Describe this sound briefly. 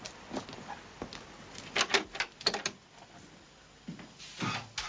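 Someone opening and coming through a glass-paned interior door, with footsteps.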